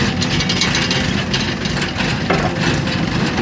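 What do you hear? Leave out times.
A JCB 3DX backhoe loader's diesel engine runs under load while its bucket digs into and scrapes dry soil, with frequent knocks and clatters of earth and metal.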